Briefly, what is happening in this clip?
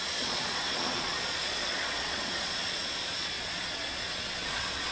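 Steady machinery noise on a steel grating factory floor.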